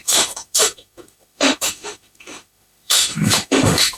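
Close-miked chewing of a mouthful of rice, pork and green chilli: short, separate wet chews in the first two seconds, a brief pause, then a quicker run of chews from about three seconds in.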